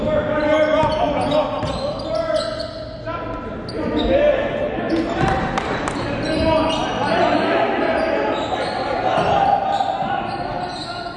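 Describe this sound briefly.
Live basketball game sound in a gymnasium: a basketball bouncing on the hardwood court among players' voices calling out, in a reverberant hall.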